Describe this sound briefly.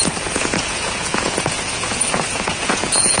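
Steady rain falling on leaves, grass and water.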